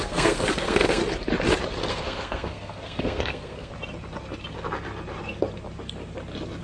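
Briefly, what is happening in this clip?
Off-road 4x4 driving slowly on a rough trail.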